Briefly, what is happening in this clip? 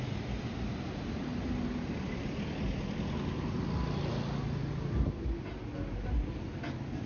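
Busy road traffic.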